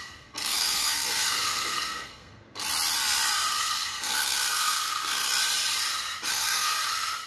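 Electric angle grinder with an abrasive disc grinding a steel block in passes: the grinding starts sharply, runs for a second or three, and fades away, about four times.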